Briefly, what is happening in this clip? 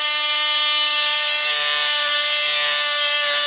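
DeWalt oscillating multi-tool cutting a piece of AirStone faux stone.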